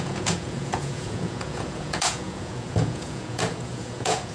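Plastic clips of a laptop's bottom cover snapping into place as it is pressed shut along its edge: about six sharp, irregular clicks, the loudest a double click a couple of seconds in.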